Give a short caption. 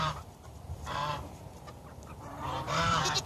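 Small goats bleating, a long string of short calls repeated in quick runs.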